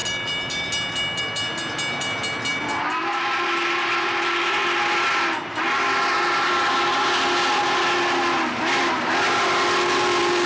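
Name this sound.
steam locomotive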